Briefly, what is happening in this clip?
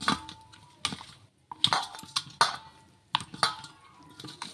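Hands rubbing raw katla fish pieces with turmeric, salt and oil in a stainless steel bowl: irregular clinks, knocks and scrapes of fish and fingers against the metal.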